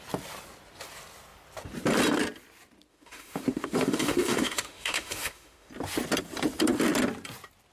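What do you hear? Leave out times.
Folding camping table with an aluminium frame being taken from its case and opened out: a run of clicks, knocks and rattles from the metal legs and panels.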